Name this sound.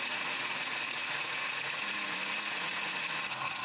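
blender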